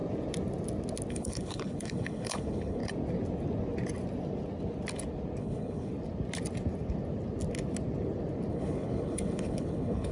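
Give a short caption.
A small scraper scratching dirt off a tortoise's shell: irregular sharp clicks and scratches over a steady low rumble.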